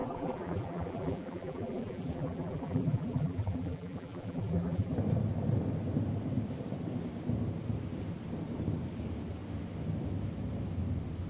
Rende 2nd Rd., Bade Dist. - thunder
Thunderstorms
Zoom H2n MS+XY+ Spatial audio
Taoyuan City, Taiwan, 7 July 2017